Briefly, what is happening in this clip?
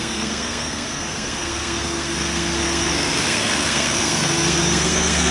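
Align T-Rex 500 electric RC helicopter flying and hovering.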